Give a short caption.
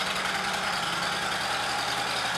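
2009 Harley-Davidson Ultra Classic's V-twin engine, fitted with a Screaming Eagle air cleaner.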